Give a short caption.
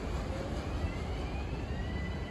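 Freight train of car-transport wagons rolling past on the rails with a steady rumble.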